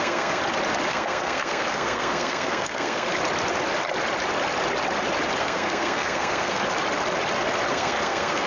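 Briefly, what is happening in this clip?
A shallow, rocky creek running steadily over stones.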